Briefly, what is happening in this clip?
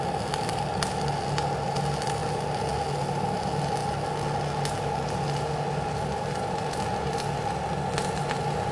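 Dual shield (gas-shielded flux core) welding arc burning ESAB 7100 wire, crackling steadily and without a break.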